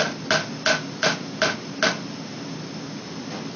Pensione Popolo, Montreal, QC, Canada - Late night tap drip at Pensione Popolo
Just a tap dripping into the kitchen sink in Pensione Popolo's large suite.
1 January 2012, 23:30